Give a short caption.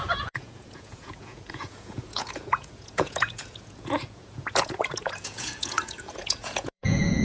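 A dog lapping water from a bowl.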